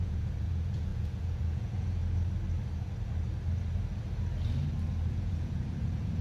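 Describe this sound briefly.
Off-road 4x4 vehicle's engine running steadily, a constant low drone with no change in pitch.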